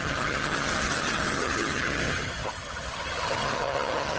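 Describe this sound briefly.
Calm Mediterranean sea waves washing onto a sandy beach.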